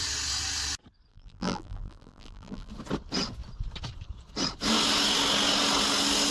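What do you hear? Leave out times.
Pressure washer jet-washing concrete paving slabs: the pump runs steadily and the jet hisses on the stone.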